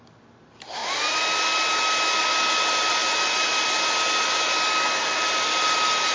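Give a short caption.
Hand-held hair dryer drying freshly applied chalk paste on a wooden star.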